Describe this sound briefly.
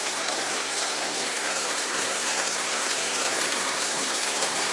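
Fast whitewater current rushing over rocks: a steady hiss with no breaks.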